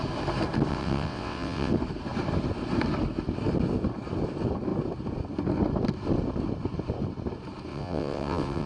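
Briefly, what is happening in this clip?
Dog sled underway: a steady, rough rushing and scraping noise of the sled moving along the trail, with wind buffeting the microphone.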